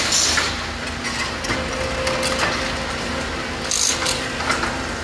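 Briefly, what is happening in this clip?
Volvo high-reach demolition excavator's diesel engine running steadily while its hydraulic crusher jaws crunch and crack concrete rubble.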